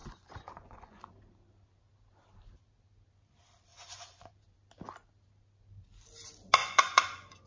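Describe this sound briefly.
Hands handling plastic novelty pouches and adding beads, sequins and sprinkles to a glass dish of slime.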